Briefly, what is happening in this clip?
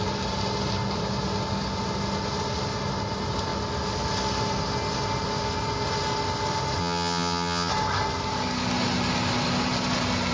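McCormick X5.35 tractor's diesel engine running steadily with its PTO-driven DELEKS ALCE offset flail mulcher spinning and shredding tall grass.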